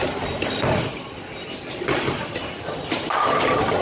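Ten-pin bowling ball released onto the wooden lane with a sharp thud about a second in, a second knock about a second later, then a clatter of pins struck about three seconds in, over the general noise of a bowling alley.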